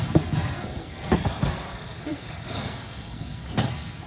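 A BMX bike and rider crashing onto a ramp deck: thuds and the clatter of the bike tumbling at the start, with a few more sharp knocks about a second in and near the end.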